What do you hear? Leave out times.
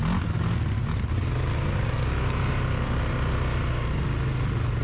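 CFMoto 850 ATV engine running.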